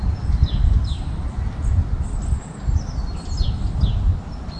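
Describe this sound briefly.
Small woodland birds chirping with many short, high calls, some falling in pitch, all the way through. Under them runs a louder, uneven low rumble that swells and fades.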